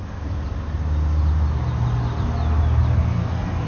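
A 1968 Thunderbird's 429 Thunderjet V8 idling with a low, steady hum.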